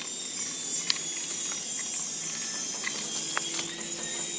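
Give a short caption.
Small, scattered clicks and ticks of hands stripping and twisting thin speaker wires with pliers.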